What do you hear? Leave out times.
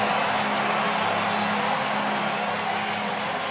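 Ballpark crowd cheering a home run, a steady roar that slowly dies down.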